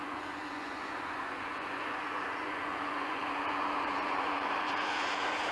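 Bentley with a 6-litre twin-turbo W12 cruising gently towards the listener, a steady engine hum under tyre and road noise that grows steadily louder as the car approaches.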